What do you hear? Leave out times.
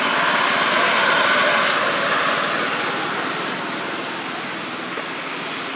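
A passing vehicle.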